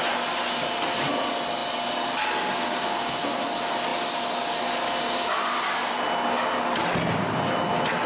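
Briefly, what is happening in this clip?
C92K-50 KJ CNC hydraulic forging hammer working hot steel: a loud, steady rushing machine noise with several held whining tones, broken by a few sharp blows.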